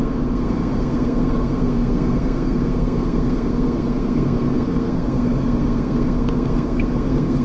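Steady low hum and hiss of electrical and fan background noise, with a few faint ticks from a stylus writing on a tablet.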